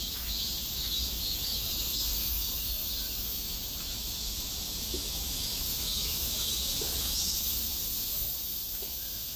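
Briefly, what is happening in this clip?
Steady, high-pitched chorus of summer insects, with a low rumble underneath.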